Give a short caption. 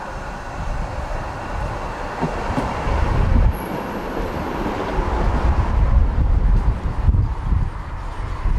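A tram approaching along the track and pulling in at the platform.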